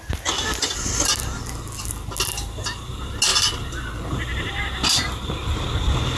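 Short animal calls, several in a row about a second apart, over a steady low rumble.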